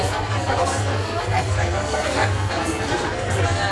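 Several people chatting at once, with indistinct overlapping voices and a low hum underneath.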